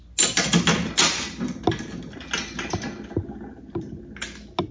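Small metal Hurst shifter parts clicking and clinking as they are picked up and handled, with one sharper clack about a second in and a few lighter clicks near the end.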